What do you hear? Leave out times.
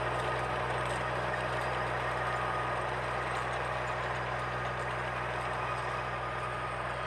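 Farm tractor engine running steadily under load as it pulls a rotary tiller forming soil beds, fading gradually as the tractor moves away.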